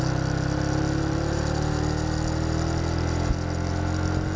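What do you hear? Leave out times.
Yamaha FZ150i motorcycle's single-cylinder four-stroke engine under way. Its note climbs steadily several times as the bike pulls through the gears, with drops between the climbs.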